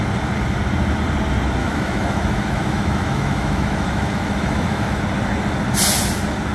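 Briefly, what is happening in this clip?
Fire truck's diesel engine running at idle.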